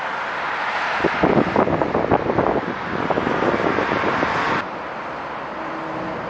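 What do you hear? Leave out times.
Outdoor city ambience.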